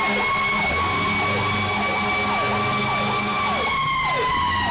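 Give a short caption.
Fire engine responding with its siren.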